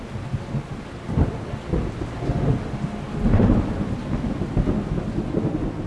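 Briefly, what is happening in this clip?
Thunder rumbling over steady rain.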